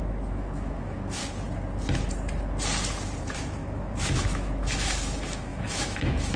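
Hands rustling and crackling through a plastic basin of fresh gergir (rocket) leaves as they are sorted, with about three soft knocks against the basin. A low steady hum runs underneath.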